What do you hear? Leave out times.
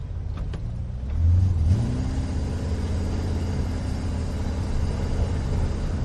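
Engine and road noise of a 1970 Chevrolet 2500 pickup heard from inside the cab while driving.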